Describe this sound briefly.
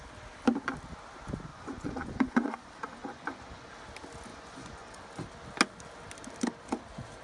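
Clicks and knocks of a hand unscrewing plastic caps from an RV's low-point water drain lines.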